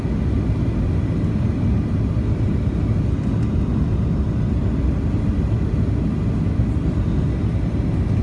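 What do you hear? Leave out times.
Boeing 737 cabin noise at a window seat on final approach with the flaps extended: a steady low rumble of the engines and rushing air.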